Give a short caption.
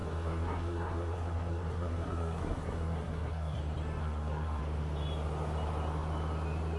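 Kawasaki Z1000SX inline-four running steadily in slow city traffic, heard from on the bike.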